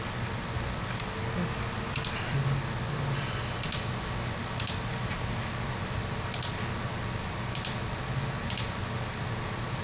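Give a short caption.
Computer mouse clicks, sparse and some in quick pairs, over a steady low hum of room or computer noise.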